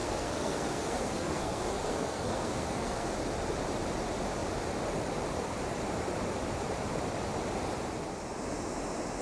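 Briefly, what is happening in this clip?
Waterfall rushing: a steady, unbroken roar of falling water.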